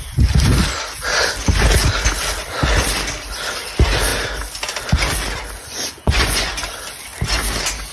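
Backyard trampoline mat taking jumpers' landings: a dull low thud with each bounce, coming about once a second.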